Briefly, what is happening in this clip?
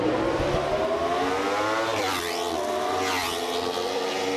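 MotoGP racing motorcycle engines at high revs on track, each climbing in pitch and dropping sharply at every upshift as the bikes accelerate past and away. This happens several times over.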